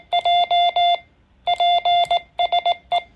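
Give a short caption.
Morse code sidetone from a Quansheng UV-K5 handheld radio: a single steady-pitched beep keyed on and off in dots and dashes by a cheap paddle key, in several groups with short pauses between them.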